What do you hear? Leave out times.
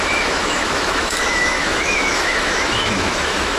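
Steady rush of flowing river water over a shallow riffle, with a low rumble and birds chirping.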